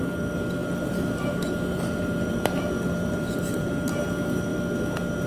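Thick cooked polenta being poured out of a pot into a stainless-steel dish, faint under a steady hum, with one sharp click about two and a half seconds in.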